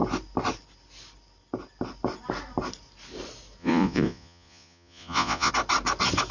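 Pencil scratching on paper while shading in a drawing: short separate strokes, then a fast, even run of strokes about six or seven a second from about five seconds in.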